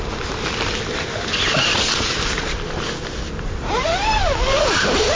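Rustling and scraping of tent nylon and a padded gear bag as it is pushed through a dome tent's door, with a few squeaky tones sliding up and down near the end.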